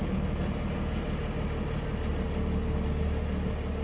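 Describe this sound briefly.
Monster truck's engine running as the truck drives away, the sound slowly fading as it pulls off.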